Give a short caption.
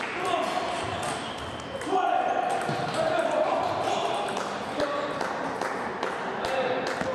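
Table tennis play: the celluloid-type plastic ball clicking sharply on bats and table in repeated rallies, over a steady murmur of voices in a large hall.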